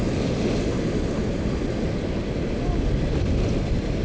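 Wind buffeting the microphone as a low, uneven rumble, over small waves washing up onto the sand.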